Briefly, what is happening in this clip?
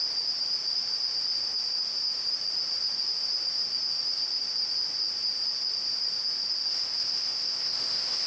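Night insects in a steady, high-pitched chorus that flutters slightly in level.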